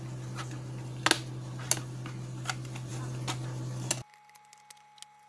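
About five sharp plastic clicks and taps, roughly one every 0.7 s, as the black plastic housing of a solar street lamp is handled and fitted together, over a steady low hum that stops abruptly about four seconds in.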